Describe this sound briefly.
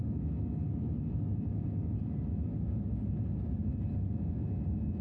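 Airliner turbofan engines at takeoff power heard from inside the cabin over the wing: a loud, steady engine sound with deep rumble through the takeoff roll and lift-off.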